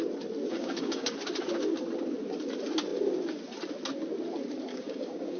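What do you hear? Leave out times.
A flock of domestic pigeons cooing without a break, many low coos overlapping. Now and then there are short rustling noises.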